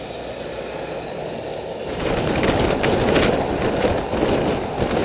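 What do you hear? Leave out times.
Wind buffeting the microphone of a camera on a road bike moving at speed, mixed with tyre and road rumble and crackle.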